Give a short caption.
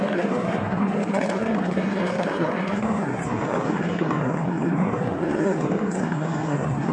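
Avro Vulcan bomber's four Rolls-Royce Olympus turbojets in a flypast.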